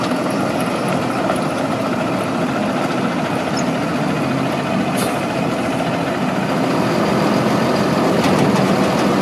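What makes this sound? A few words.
truck engine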